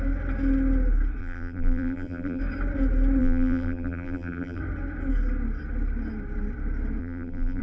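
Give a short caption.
ATV engine running over a rough forest trail, the throttle rising and falling.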